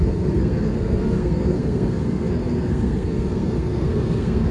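Airbus A320neo cabin noise heard from a window seat over the wing: a steady low rumble of the engines at ground idle.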